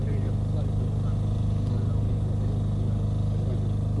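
A steady, low engine hum, running at an unchanging pitch, with people's voices talking faintly over it.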